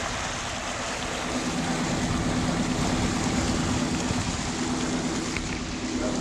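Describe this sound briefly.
Motorboat engine running steadily as the boat moves along, with water washing past the hull.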